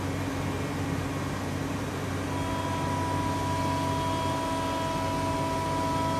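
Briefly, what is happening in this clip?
FPT Industrie Dinomax five-axis milling machine cutting gear teeth with an end mill.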